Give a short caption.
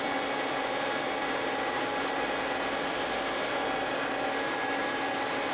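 Steady fan hum and hiss with a few constant tones over it, such as cooling fans or shop ventilation make, with no separate events.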